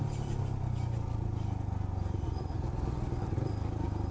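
Yamaha R15M's single-cylinder engine running steadily under way through an aftermarket Akrapovic exhaust, a low even drone.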